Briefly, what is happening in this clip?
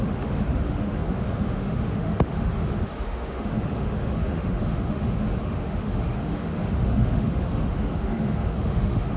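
R68-series New York subway car running along the track, heard from inside the front of the train: a continuous rumble of wheels on rail.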